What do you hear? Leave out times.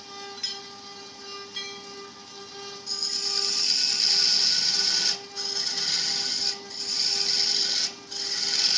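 Electric wood lathe running with a steady hum while a hand-held turning chisel cuts a spinning wooden baluster.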